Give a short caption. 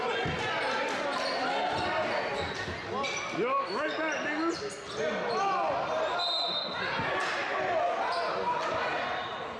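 A basketball being dribbled and bounced on a hardwood gym floor amid indistinct shouts and chatter from players and spectators, all echoing in a large hall.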